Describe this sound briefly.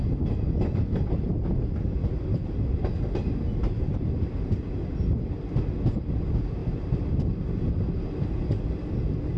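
Passenger express train running along the track: a steady, loud rumble and rattle of wheels on rail, with a few faint clicks from the track.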